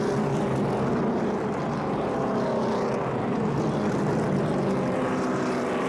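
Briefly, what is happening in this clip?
NASCAR Sprint Cup stock cars' V8 engines running as the field passes close by: a steady, layered engine drone from many cars at once, their pitches sliding up and down as they go by.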